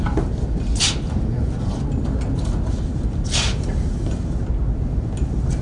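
ES&S precinct ballot tabulator taking in a ripped ballot and ejecting it, heard as two short paper-feed whooshes about two and a half seconds apart. The torn ballot is rejected as too short because the scanner cannot read its timing tracks.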